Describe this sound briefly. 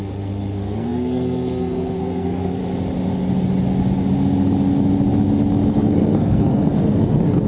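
Bass boat's outboard motor accelerating.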